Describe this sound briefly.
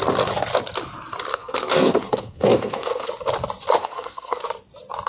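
Cardboard box flaps and the paper-wrapped tube of a 12-shot firework cake rustling and crinkling as they are handled and the cake is lifted out. A few sharper knocks from the cardboard come through.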